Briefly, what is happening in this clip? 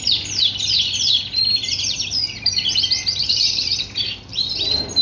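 Male canary singing: fast rolling trills and chirps in quick succession.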